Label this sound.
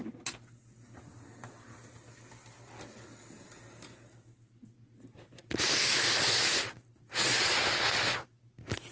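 model train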